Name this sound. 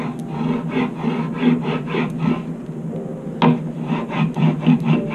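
hand tool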